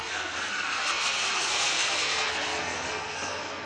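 KingTech K-210 model jet turbine of a large radio-controlled F-86 Sabre making a fly-by: a loud jet hiss with a whine that falls in pitch as it passes, loudest about two seconds in.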